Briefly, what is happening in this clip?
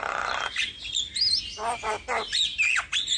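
Young Javan myna singing a long, varied run of chattering notes, squawks and whistles, mixed with quick clicking notes.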